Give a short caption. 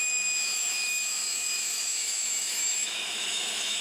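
Sliding table saw running at speed with a steady high whine while cutting plywood panels.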